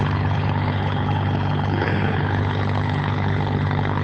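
Subaru EX40 14 hp single-cylinder air-cooled petrol engine on a small boat running steadily at a constant speed, with no change in pitch.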